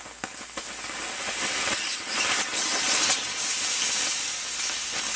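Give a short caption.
Trustfire-branded 18650 lithium-ion cell venting and burning as it catches fire under a fast charge, with no protection circuit inside.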